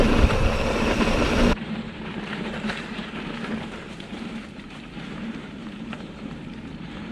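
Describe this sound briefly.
Rockrider XC100S mountain bike riding over a grassy forest track: tyres rolling and crackling on dirt and vegetation, with rattles from the bike and wind on the microphone.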